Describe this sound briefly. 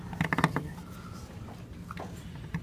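Seal-carving knife cutting into the face of a stone seal as the characters of the inscription are carved.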